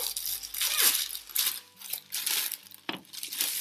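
A clear plastic bag of cornflakes crinkling and rustling as it is handled and opened, the dry flakes rattling inside with irregular crackles.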